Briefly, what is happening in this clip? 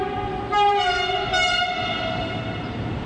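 Electric passenger train sounding two blasts of its horn at two different pitches as it approaches.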